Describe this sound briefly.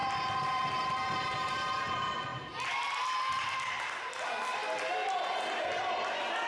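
A basketball bouncing on a gymnasium's hardwood floor during live play, with players' and spectators' voices throughout.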